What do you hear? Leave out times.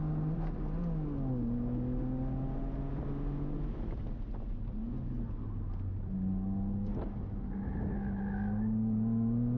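Toyota GR Corolla's turbocharged 1.6-litre three-cylinder heard from inside the cabin, revving up in long rising pulls and dropping back repeatedly as the car accelerates hard and lifts between cones.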